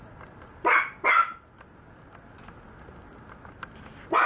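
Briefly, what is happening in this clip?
Maltese puppy barking in short barks.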